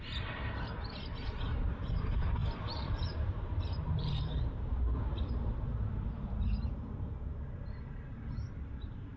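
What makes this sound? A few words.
bird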